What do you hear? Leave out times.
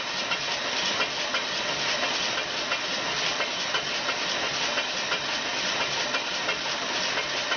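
Truck engine cranked over steadily on its starter without firing, to prime the oil system and build oil pressure.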